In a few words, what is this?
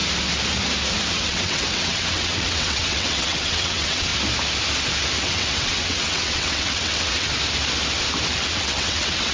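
rain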